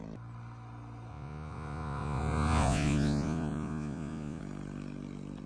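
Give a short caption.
Honda Monkey mini bike's single-cylinder engine accelerating through the gears through an open aftermarket-style exhaust, its pitch climbing in each gear and dropping back at each shift.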